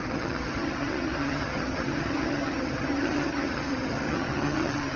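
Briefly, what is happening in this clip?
ZMR-250 FPV quadcopter's brushless motors and propellers whining, heard from on board. The pitch keeps rising and falling as the throttle changes.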